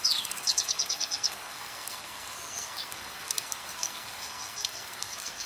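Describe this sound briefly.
Steady rain hiss, broken by three bursts of high, rapid chittering calls from hummingbirds at a feeder.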